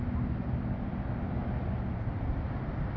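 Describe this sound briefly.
Steady rushing outdoor noise of wind on the microphone, with a faint low hum of road traffic under it.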